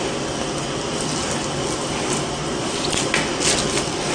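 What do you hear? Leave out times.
Bare hands squeezing and shaping cold raw ground beef into a patty.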